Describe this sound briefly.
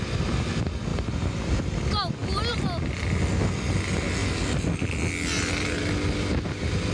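Vehicle engine running steadily under wind and road noise while driving fast.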